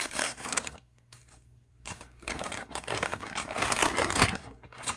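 Clear plastic packaging bag crinkling and crackling as it is snipped with scissors and the plush toy inside is worked out of it, with a short lull about a second in.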